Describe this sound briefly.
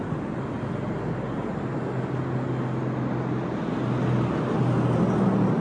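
Street traffic: a motor vehicle passes along the road.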